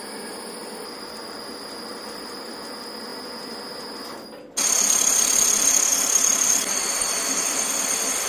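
Homemade lathe running, its three-phase motors on variable-frequency drives turning the chuck and lead screw with a steady mechanical hum. About four and a half seconds in, the sound jumps louder and a high steady whine comes in.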